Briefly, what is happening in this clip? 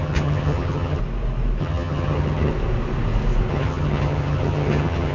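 Farm machine's engine running steadily with a low drone while it works the field.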